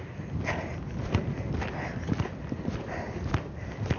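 Footfalls on a sand riding-arena surface: a run of soft, uneven thuds.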